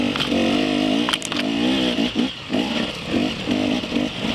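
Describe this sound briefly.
Enduro dirt bike engine, heard from on board, revving up and down over and over as the bike is ridden along a rough dirt trail, with occasional short knocks.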